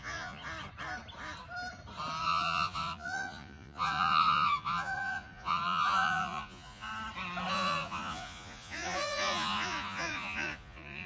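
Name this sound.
goose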